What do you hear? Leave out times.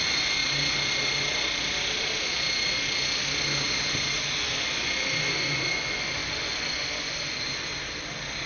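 Esky Belt CPX electric RC helicopter in flight: a steady high-pitched whine of its motor and drive with rotor noise, wavering slightly as it manoeuvres.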